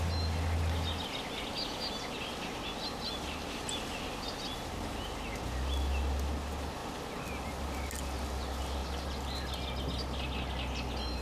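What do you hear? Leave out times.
Outdoor ambience: small birds chirping on and off over a steady low rumble.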